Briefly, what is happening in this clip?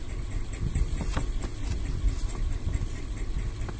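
Paper instruction sheet rustling and crackling as it is handled.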